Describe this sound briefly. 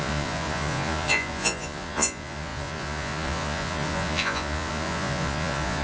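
Laboratory glassware clinking as it is handled.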